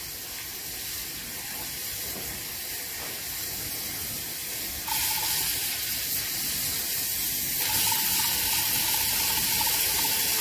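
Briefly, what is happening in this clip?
Whizzer toy steam turbine running as steam builds: the jet from the boiler's tube hisses louder and louder.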